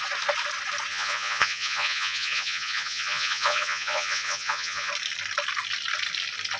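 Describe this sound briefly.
Hot oil in a wok sizzling steadily with a fine crackle as potato-wrapped chicken fingers deep-fry.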